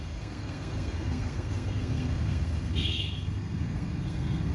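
Steady low rumble of vehicle traffic or engine noise, with a brief high-pitched tone about three seconds in.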